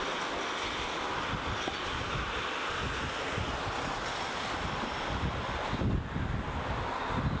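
Steady city street traffic noise as transit buses and cars drive past, with gusts of wind buffeting the microphone.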